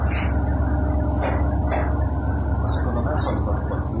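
Steady low rumble of a Minuetto diesel railcar's engines as the train pulls away down the line.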